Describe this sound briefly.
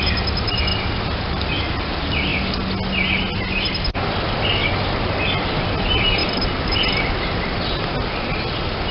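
Birds chirping and singing on and off over a steady hiss of background noise.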